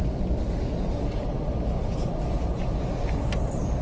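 Steady low rumble of a coach's engine and running gear heard from inside the passenger cabin, with a faint click about three and a half seconds in.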